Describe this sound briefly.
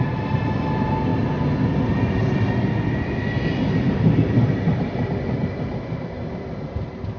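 PKP Intercity ED250 Pendolino electric multiple unit moving through the station.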